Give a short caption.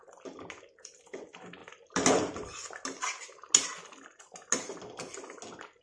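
A steel ladle stirring thick dal in a steel kadai, making repeated wet sloshing strokes with metal scraping on the pan. It is stirred every so often to keep the thickening dal from sticking to the bottom.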